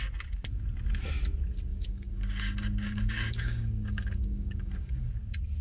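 A wide boba straw scraping and rubbing inside a plastic cup of milk tea with tapioca pearls as it is stirred, then a sip drawn through the straw. A steady low hum runs underneath in the car cabin.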